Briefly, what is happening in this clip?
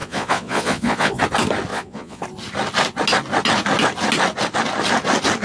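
Glass bottles rubbed and rolled back and forth over rice grains on woven bamboo trays, crushing the rice for pitha: an uneven run of rasping, scraping strokes with scattered sharp clicks.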